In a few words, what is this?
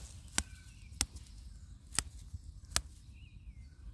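clicks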